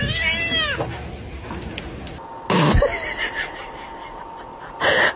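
A cat gives one long meow that rises and falls in pitch, its mouth open wide at a hand reaching toward it. About two and a half seconds in there is a short, loud burst of noise, and two more sharp noises come near the end.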